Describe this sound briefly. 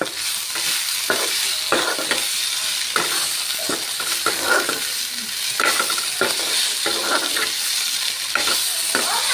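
Dhekia (fiddlehead fern greens) sizzling in oil in a nonstick wok while a metal spoon stirs and scrapes them, with irregular clacks of the spoon against the pan.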